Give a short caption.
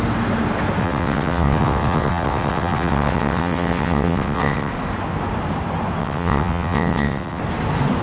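Steady, loud vehicle noise, with scattered clanks and a few short, high squeals.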